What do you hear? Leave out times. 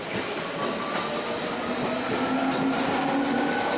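Electric commuter train pulling away, its motors whining in several rising tones as it gathers speed, with wheels clattering and screeching over the rails and points.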